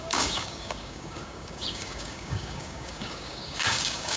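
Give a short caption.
Bypass loppers snipping through bay tree branches: a few sharp snaps.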